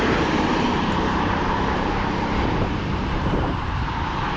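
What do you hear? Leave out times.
A motorcycle running steadily along a road, with wind rushing on the microphone.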